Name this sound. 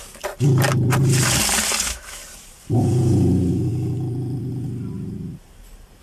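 dog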